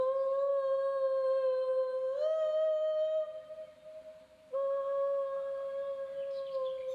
Bridge, Saint-Hubert, Belgique - Reverberation under the bridge.
Reading an info leaflet about the hydroelectric power plant, voice impro by Alice Just.
Birds, train passing above.
Tech Note : SP-TFB-2 binaural microphones → Olympus LS5, listen with headphones.
Luxembourg, Wallonie, België / Belgique / Belgien